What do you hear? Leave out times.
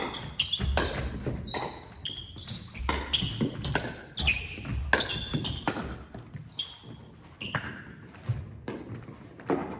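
Pickleball play in a gymnasium: sharp paddle hits on the plastic ball and the ball bouncing on the hardwood floor, echoing in the hall.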